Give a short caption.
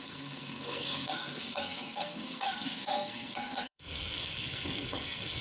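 Oil and chopped garlic, onion and tomato sizzling in an aluminium wok, with frequent sharp clicks and scrapes of stirring against the pan.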